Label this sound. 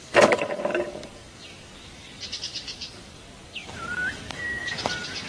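bird trap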